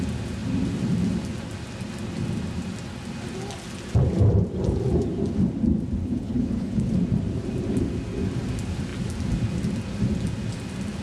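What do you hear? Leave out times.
Thunderstorm: steady rain with low rolling thunder.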